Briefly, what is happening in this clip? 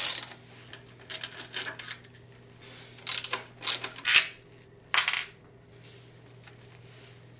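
Sharp metallic clicks and clinks of a hand ratchet and 12 mm socket undoing the bolts and nuts of a Toyota Prius hybrid battery pack's plastic side plate. They come in irregular clusters with pauses between, over a faint steady hum.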